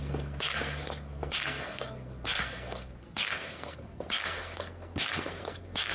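Suppressed pistol-caliber carbine taking Glock magazines, fired semi-automatically: about nine sharp, cracking shots, roughly one a second, with the last two or three coming faster.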